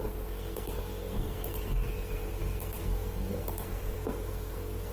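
Computer mouse clicking while selecting items on screen: single quick clicks, most heard as a close press-and-release pair, about one a second. A steady low electrical hum runs underneath.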